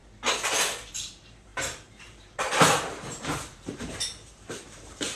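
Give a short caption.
A series of short, irregular rustling and clattering noises of things being handled.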